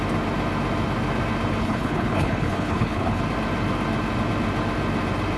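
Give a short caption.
Idling engine of a 1999 Blue Bird TC2000 school bus, a steady drone.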